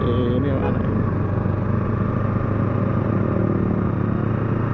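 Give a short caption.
Motorcycle engine running steadily at low speed, heard from the rider's own bike, with other motorcycles passing and revving close by. Their engines sweep up and down in pitch a few times.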